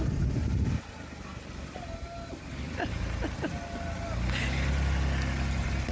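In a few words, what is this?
dog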